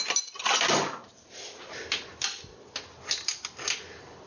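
Metal hand tools clattering as a gloved hand rummages through a tool chest drawer, then scattered light metallic clicks and taps of tools working in the engine bay.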